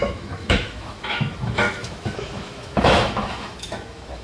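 Steel rails and sliders of a Rev-A-Shelf pullout frame being handled and fitted together. Light metallic clanks and knocks, with two sharper ones, one under a second in and one about three seconds in.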